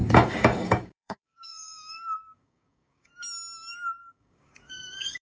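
A loud burst of noise with clicking in the first second, then a cat meowing three times: long, high, fairly level calls, the last one rising at its end.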